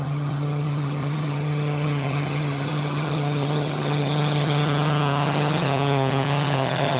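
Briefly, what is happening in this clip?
Super Sport class pulling tractor's diesel engine running flat out under heavy load, growing steadily louder.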